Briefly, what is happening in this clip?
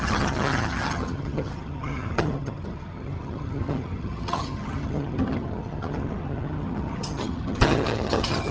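Loose scrap metal knocking and clattering, several separate bangs and rattles as pieces are lifted out of a pickup bed and dropped, over a steady low engine rumble.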